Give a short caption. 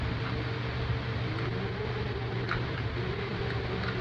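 A steady low electrical hum with a handful of light, scattered clicks from a computer mouse or keyboard being used.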